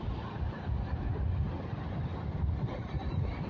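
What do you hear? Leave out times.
Steady low rumble of a vehicle on the move, with no speech.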